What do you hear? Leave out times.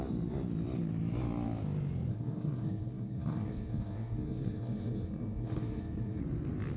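Several dirt bike engines running together, their pitch rising and falling as the riders accelerate and ease off.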